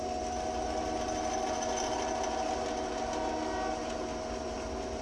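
Drill press running steadily with a 1/8-inch bit drilling a pilot hole into a cast iron hand wheel: an even motor hum with a constant tone over it.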